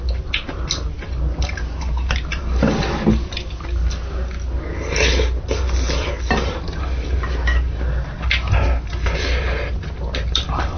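Cutlery clinking and scraping against bowls and dishes during a meal, in scattered short clicks. Near the end a short hummed voice sound rises and falls in pitch.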